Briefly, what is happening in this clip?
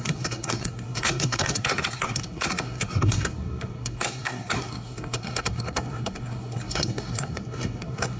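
Metal parts and hand tools clicking and clinking in irregular bursts as a fryer's electrical contactor box is worked on, over a steady low hum.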